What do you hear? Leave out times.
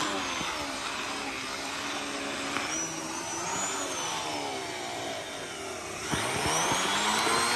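Vacuum cleaner running with a mini turbo brush on a rug, its motor steady in level but dipping and climbing back in pitch several times as the nozzle is worked over the carpet.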